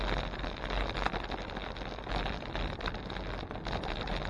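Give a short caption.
Wind buffeting the microphone while cycling: a steady, loud rumble without a break, swelling a little in places.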